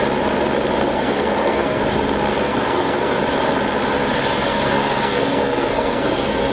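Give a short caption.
Orange County Sheriff's single-engine turbine helicopter sitting on the ground with its rotor turning, a steady loud rotor-and-engine din under a high turbine whine.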